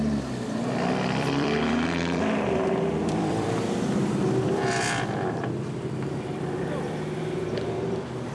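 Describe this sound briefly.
A procession of sports cars pulling away one after another, among them a Chevrolet Corvette, a Ford Mustang and a Lamborghini Gallardo, their engines revving and accelerating past.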